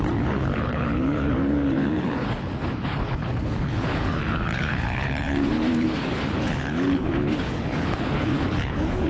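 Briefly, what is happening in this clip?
Motocross bike engine heard from on board, accelerating hard and revving up through the gears, its pitch climbing and dropping back again and again, with the rough noise of the ride and other bikes around it.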